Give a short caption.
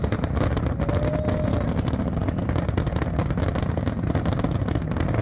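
Aerial fireworks shells bursting in a dense, continuous barrage, the bangs and crackle running together with no gaps.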